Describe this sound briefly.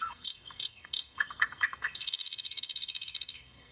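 Common nightingale singing: phrases of sharp repeated notes and clear whistles, several of them running into a fast, dry rattling trill, with short pauses between phrases.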